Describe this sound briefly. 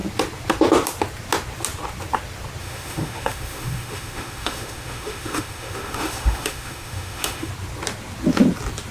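Hands working on a motorcycle helmet's plastic parts.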